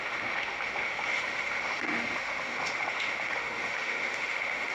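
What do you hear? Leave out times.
Wheat-flour dough balls deep-frying in hot oil: a steady sizzling hiss.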